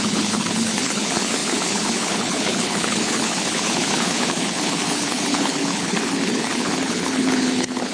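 Steady rain falling, an even hiss of drops on wet pavement and sea, with a faint low hum underneath.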